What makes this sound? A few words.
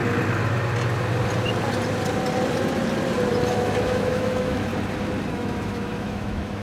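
tractor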